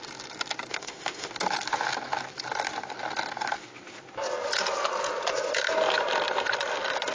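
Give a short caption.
Screwdriver undoing the screws of a Ford Mondeo Mk3 front door card: irregular clicks, rattles and scrapes of the tool, screws and plastic trim.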